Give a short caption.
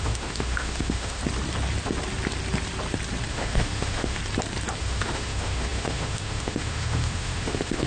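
Steady rain.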